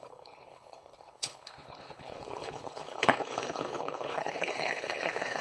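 Water in a glass bong bubbling as smoke is drawn through it, louder and fuller from about halfway, when the bowl is pulled out for the final clearing draw. A sharp click comes about a second in and another about halfway.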